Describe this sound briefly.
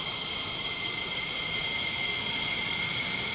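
F-16 fighter jets taxiing past at low power.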